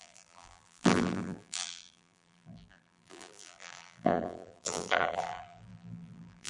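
Sharp knocks and clatter of work things being set down and handled on a hard tiled floor, the loudest about a second in and another run a little past the middle, with light scraping between.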